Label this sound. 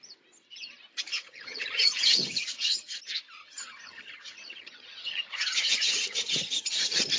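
budgerigar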